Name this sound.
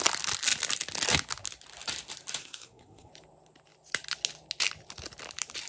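plastic wrapper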